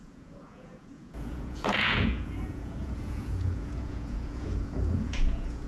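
A pool shot: one loud, sharp clack of cue and billiard balls about two seconds in, then a fainter click a few seconds later, over a steady low hum.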